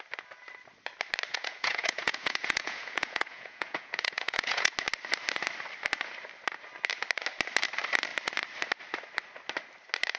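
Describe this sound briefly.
Fireworks crackling.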